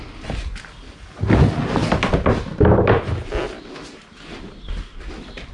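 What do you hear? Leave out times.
Handling noise as the inflatable boat's rigid floor panels are picked up and set into a folding wagon: irregular clunks, knocks and scraping.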